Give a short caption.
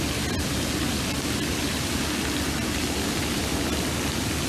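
Steady, unbroken rushing noise with no rhythm or pitch.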